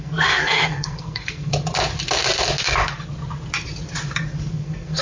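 Plastic velcro toy food handled on a paper plate: light clicks and knocks, with a dense crackling stretch about one and a half to two and a half seconds in, over a faint steady low hum.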